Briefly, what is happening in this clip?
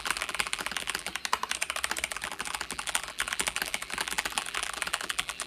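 Fast, continuous typing on a TM680 65% mechanical keyboard with stock, unmodified ART BOX Red switches and ePBT keycaps, on a desk mat.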